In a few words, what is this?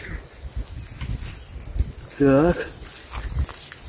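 voice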